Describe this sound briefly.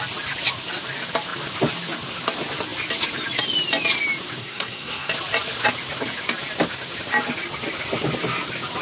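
Taro fritters frying in a wok with a faint sizzle, while a metal spatula turns them, clicking and scraping against the wok many times.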